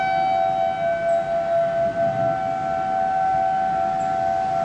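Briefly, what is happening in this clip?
Outdoor civil defense sirens sounding a steady tornado warning tone, two slightly different pitches heard together.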